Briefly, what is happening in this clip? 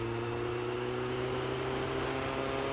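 Suzuki Bandit 1200S inline-four engine running on the move, its pitch easing slightly down.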